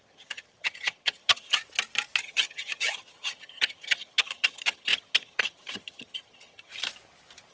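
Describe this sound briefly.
Sharp knocks of bamboo poles being chopped and split by hand.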